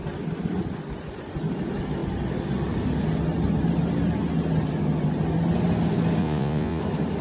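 Troller 4x4's engine working under load as it pulls on a taut tow strap, its note rising about one and a half seconds in and then holding steady.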